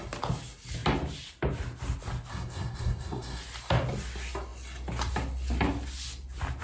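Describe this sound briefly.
Long thin wooden rolling pin (oklava) rolling out thin börek dough on a floured worktop: a quick, irregular run of wooden rubbing strokes and light knocks as the pin is pushed back and forth.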